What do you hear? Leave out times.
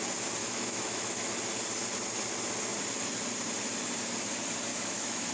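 Kenmore Elite front-load washer running a cycle with its panels off: a steady motor hum and drum rumble under a high hiss.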